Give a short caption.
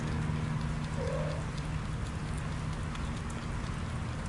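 A mother cat and her kitten chewing and smacking on canned tuna from a plate, a steady patter of small wet clicks, over a steady low hum.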